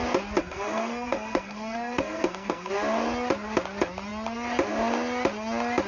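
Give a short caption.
Nerf Rival Khaos MXVI-4000, a battery-powered flywheel blaster, firing foam balls in full auto.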